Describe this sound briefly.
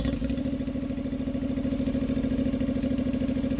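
A 2013 Honda NC700X's 670 cc parallel-twin engine, running with the muffler removed so it exhausts through the open header pipe. A click and a brief whir come first.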